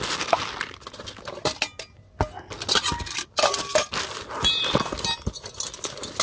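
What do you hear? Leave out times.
Plastic bag crinkling and rustling in several bursts, with aluminium pots and parts of a Trangia spirit-stove cook set clinking and knocking together as it is unpacked and assembled.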